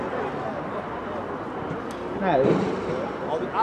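Voices calling out across a football pitch, one shout about two and a half seconds in and another shorter one near the end, over a steady outdoor background hiss.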